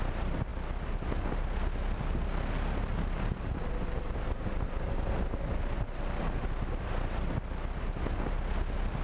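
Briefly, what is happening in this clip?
Volocopter VC200's eighteen electric rotors running in flight: a loud, steady rush of rotor noise with a heavy low rumble of downwash buffeting the microphone.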